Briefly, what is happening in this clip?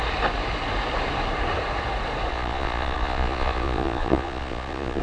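Wind buffeting the camera microphone over the wash of water along the hull of a sailing dinghy under way.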